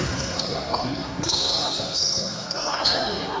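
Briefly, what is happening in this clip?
A basketball being dribbled and bounced on a hardwood gym floor.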